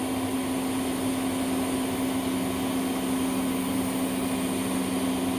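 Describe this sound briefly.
Hino skip-loader truck's diesel engine running with its hydraulics working the lifting arms as a skip bin is raised.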